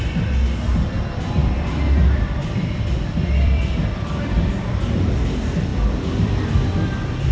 Toma de audio / Paisaje sonoro grabado con la grabadora Zoom H6 y el micrófono XY a 120° de apertura en horas de la noche. Se puede percibir el sonido de la música de un bar cercano al punto de grabación, algunas personas hablando y el motor de un coche que se enciende y se pone en marcha a pocos metros del punto de grabación.
Grabador: Andrés Mauricio Escobar
Sonido tónico: Música de bar cercano
Señal Sonora: Alarma y encendido de automóvil